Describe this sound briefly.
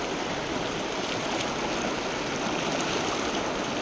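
Shallow rocky mountain stream rushing over stones and riffles: a steady, even rush of water.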